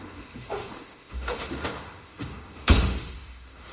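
A few faint knocks and one sharper thump about three seconds in.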